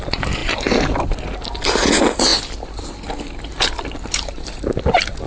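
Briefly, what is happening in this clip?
Eating sounds: repeated, irregular bites and wet chewing of a large pan-fried dumpling, with some crunch from its browned fried wrapper.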